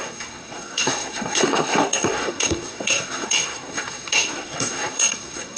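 Metal spoon clinking and scraping against a ceramic dog bowl as wet canned dog food and gravy are mashed up, in quick irregular clinks.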